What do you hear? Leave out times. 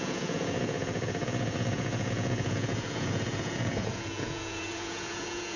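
Electric hand mixer running steadily, its beaters creaming butter and sugar in a plastic bowl.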